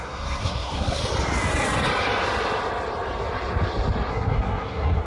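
Radio-controlled model airplane flying past overhead, its motor whine growing to a peak about two seconds in and then easing off. Wind buffets the microphone underneath.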